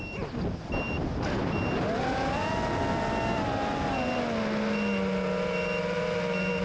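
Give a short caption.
FPV quadcopter's electric motors and propellers whining.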